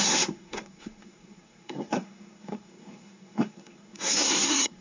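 Cordless drill-driver on a low speed, low torque setting, driving the Torx T15 screws into a Kärcher K4 pressure washer's plastic casing in short bursts. One run stops just after the start; another spins up about four seconds in and stops after about half a second. A few sharp clicks fall between the two runs.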